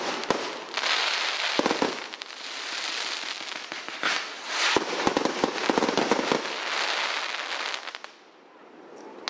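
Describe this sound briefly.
Primed Pyrotechnics Glittering Prize single-ignition firework barrage cake firing.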